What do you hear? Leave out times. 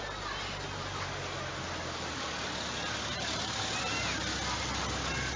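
Engine of a miniature park-railway locomotive: a steady low drone that slowly grows louder as the train pulls in and rolls past the platform, with riders' voices faintly over it.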